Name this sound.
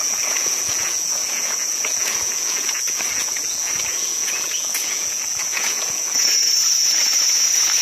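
insects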